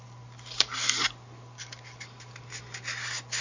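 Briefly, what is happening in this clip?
Blue painter's tape being pressed and rubbed down by hand onto a model locomotive hood shell held on a metal fixture: soft rubbing and crinkling with small clicks.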